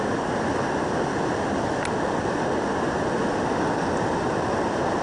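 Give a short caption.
Whitewater rapid below a four-foot ledge drop rushing in a steady, unbroken roar, with a few sharp clicks scattered through it.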